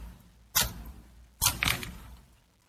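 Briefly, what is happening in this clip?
Clear slime being pressed flat and stretched by hand, making a run of short sticky squishes and crackling pops, broken by a few brief silent gaps.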